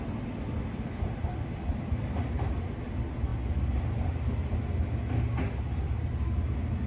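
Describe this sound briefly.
Diesel railcar of the Kanto Railway Joso Line running with a heavy low rumble.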